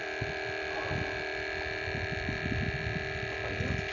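A steady hum of several fixed pitches, with irregular low rumbling and knocks beneath it.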